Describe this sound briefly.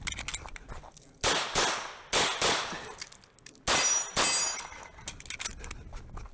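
Rapid pistol fire from a Tanfoglio Limited Pro, shots coming in quick pairs and strings broken by short pauses, through a whole course of fire.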